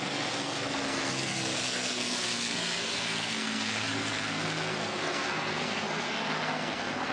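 An Avro Lancaster bomber's four Rolls-Royce Merlin V12 engines running as it flies low overhead and then draws away, loudest about two seconds in.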